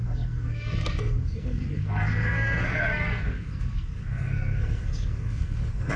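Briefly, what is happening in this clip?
Bleating of sheep or goat-type livestock in pens: several drawn-out, wavering calls.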